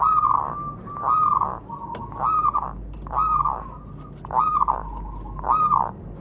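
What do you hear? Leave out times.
Zebra dove (perkutut) cooing.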